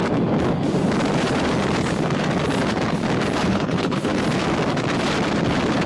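Wind rushing and buffeting over the microphone of a speedboat running at speed, with its Yamaha 250 outboard and the water under the hull mixed into a steady, loud rush.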